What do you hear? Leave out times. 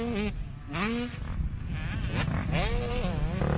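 Motocross dirt bike engines revving hard and backing off again and again as they ride the track, the pitch rising and falling.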